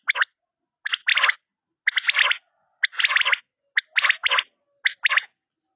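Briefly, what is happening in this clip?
Common quail calling in a played-back recording, a lure call for quail hunting.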